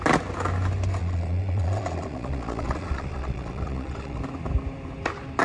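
Skateboard trick on brick pavers: the board lands with a loud clack about a third of a second in, then the wheels roll with a low rumble that eases off after about two seconds. Two more sharp clacks come near the end.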